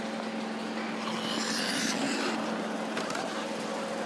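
Ice-rink sound: a steady low hum with a hiss of figure-skate blades on the ice, swelling to a louder scrape about two seconds in and then easing off.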